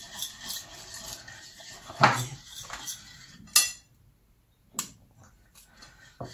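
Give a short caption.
A small metal spoon stirring and scraping icing on a porcelain plate, clinking against the china.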